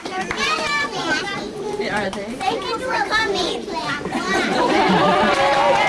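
Many young children's high voices chattering and calling out over one another, with longer held voices in the last second or so.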